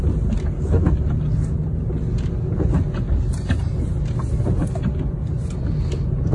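Car driving slowly on a wet road, heard from inside the cabin: a steady low rumble of engine and tyres, with scattered light ticks throughout.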